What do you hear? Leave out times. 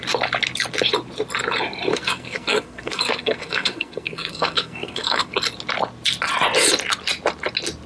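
Close-miked chewing and biting of sauce-drenched seafood, full of fast wet mouth clicks and lip smacks.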